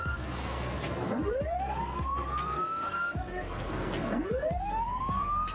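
Patrol vessel's siren sounding in slow rising wails, each sweeping up for about two seconds and cutting off, starting again about a second in and about four seconds in, over the steady noise of engines and rushing sea water.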